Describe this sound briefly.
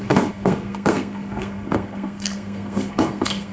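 Eating by hand: fingers squeezing and scooping rice and chicken on a stainless-steel tray, with chewing and mouth smacks, heard as many small irregular clicks and smacks over a steady low hum.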